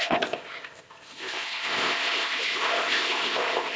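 Water splashing in a basin, a short lull, then from about halfway a steady pour of water from a plastic bucket into a basin of laundry.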